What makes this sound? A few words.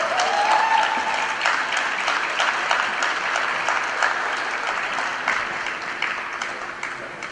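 applause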